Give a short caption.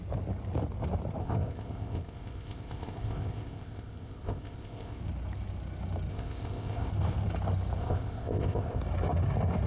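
Dacia Duster 1.5 dCi diesel 4x4 creeping down a steep, rocky track, its tyres crunching and clicking over loose stones.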